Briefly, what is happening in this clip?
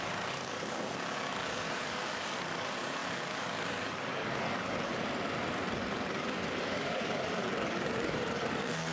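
Small combustion engine of a radio-controlled pulling tractor running loud and steady.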